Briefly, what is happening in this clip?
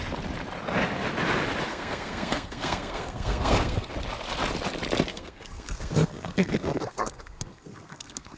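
Water sloshing and splashing against a kayak hull, with wind on the microphone and irregular knocks and rustles from gear and the insulated fish bag being handled on deck.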